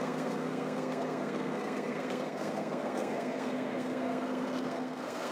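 Radio-controlled model trucks running, a steady engine-like hum with several held tones that shifts slightly near the end.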